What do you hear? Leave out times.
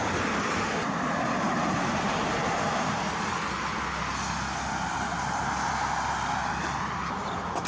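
Road traffic: vehicles passing on a busy street, a steady rush of tyre and engine noise.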